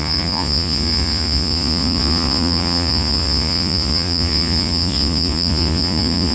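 Crickets singing in a steady, unbroken high trill, over a low background rumble.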